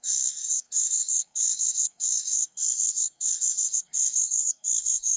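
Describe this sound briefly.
Nestling birds begging at the nest, among them a parasitic cuckoo chick.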